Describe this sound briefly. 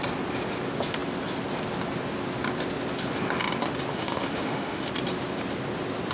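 Sheet of printed copy paper being creased and pinched by hand during origami folding: faint scattered crinkles and clicks.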